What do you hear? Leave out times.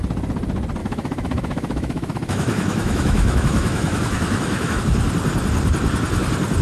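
Ka-52 attack helicopter's coaxial rotors and twin turboshaft engines running loud and steady, with a deep rotor thrum under a turbine whine.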